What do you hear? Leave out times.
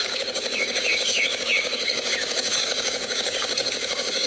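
Irregular rubbing and scraping of hands handling a plastic bucket, cup and bottle on grass, with many short clicks over a steady outdoor hiss.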